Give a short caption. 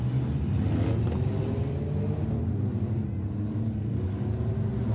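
Several demolition derby car engines running hard at once, revving up and down in repeated rising and falling sweeps.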